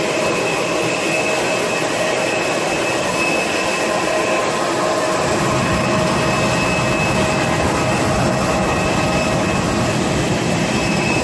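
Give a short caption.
Airliner jet noise on an airport apron: a steady, loud whine with a constant high tone over a broad rush.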